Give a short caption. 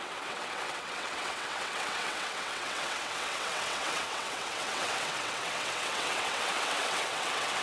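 Automatic car wash heard from inside the car: a steady rushing and drumming of water spray and wash machinery on the car's body and windshield.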